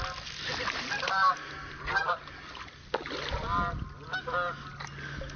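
A bird calling in short, arching, honk-like notes, about five calls spread over a few seconds.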